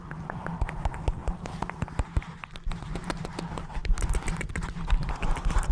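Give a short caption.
Close-up mouth sounds and kisses right on a foam-covered microphone: a quick, irregular run of wet clicks and smacks. Under them, a low rumble from hands cupping and rubbing the mic.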